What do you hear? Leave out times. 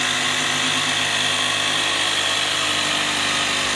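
Electric jigsaw running steadily as its blade cuts through a plywood panel.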